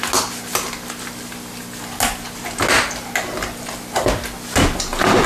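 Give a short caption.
Cleaver chopping through roast chicken and knocking on a wooden cutting board.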